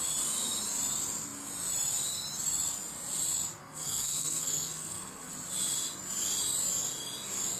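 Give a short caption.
Great tit nestlings begging.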